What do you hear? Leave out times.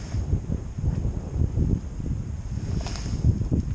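Wind buffeting the camera microphone in gusts.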